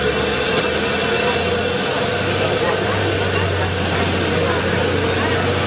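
Vehicle engine idling: a steady, unbroken low hum.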